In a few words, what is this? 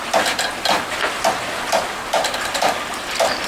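clicks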